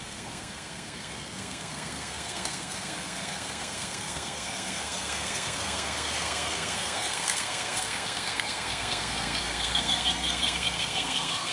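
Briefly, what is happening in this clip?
Diesel engines of heavily loaded log trucks running as they pass slowly on a dirt road.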